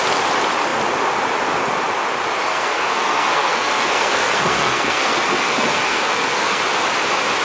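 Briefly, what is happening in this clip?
Steady wash of ocean waves and surf, an even rushing noise with no breaks.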